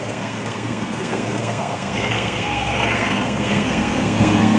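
Butter simmering down into ghee in a kadai: a steady bubbling sizzle as the froth cooks, stirred with a steel ladle, at the stage when the ghee is nearly ready. Under it runs a low steady hum that grows louder near the end.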